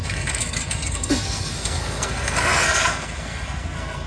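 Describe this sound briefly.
Heavy truck's diesel engine running steadily at low revs.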